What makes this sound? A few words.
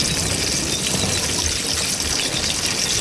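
frying oil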